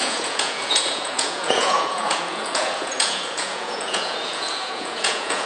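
Table tennis balls clicking off tables and paddles at several tables at once, an irregular patter of sharp ticks, with voices in the background.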